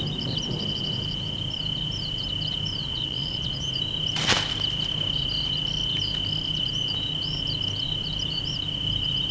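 A steady, high-pitched insect trill, with quick high chirps scattered over it and a single sharp click about four seconds in.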